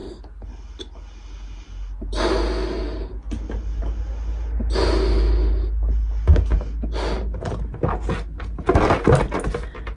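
A latex party balloon being blown up by mouth: three long breaths pushed into it, with breaths drawn in between, then a run of short clicks and rubbing as its neck is knotted.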